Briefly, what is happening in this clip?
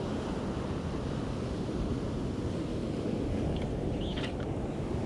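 Ocean surf washing onto a sandy beach, mixed with wind rumbling on the microphone, in slow swells of level.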